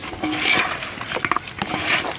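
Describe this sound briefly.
Hands squeezing and kneading raw chicken pieces in wet spice paste in a metal pot: irregular wet squelching with small clicks and knocks of meat against the pot.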